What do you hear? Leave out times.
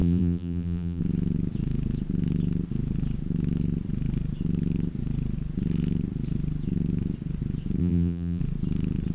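A domestic cat purring steadily.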